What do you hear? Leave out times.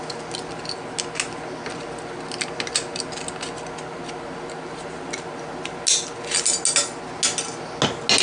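Small metal clicks, taps and short scrapes from a water pressure gauge being taken apart by hand with a pick, its needle and dial face worked off the brass movement. The clicks come scattered.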